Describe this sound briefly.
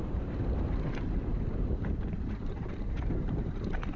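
Wind buffeting the microphone of a camera on a mountain bike speeding downhill, with the bike clicking and rattling over bumps on a dirt trail.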